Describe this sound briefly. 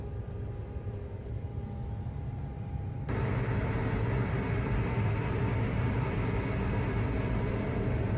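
John Deere CP690 cotton picker running while picking, heard from inside its cab: a steady engine and machinery drone with a strong low hum.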